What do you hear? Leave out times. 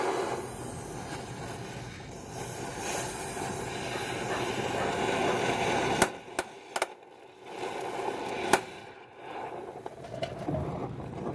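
Oxy-fuel cutting torch hissing steadily as it melts away a seized shock-mount nut.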